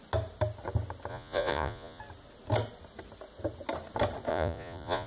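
Light, irregular clicks and taps of a clear plastic Rainbow Loom and its hook being handled as rubber bands are worked over the pegs.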